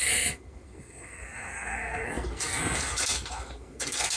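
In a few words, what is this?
breathing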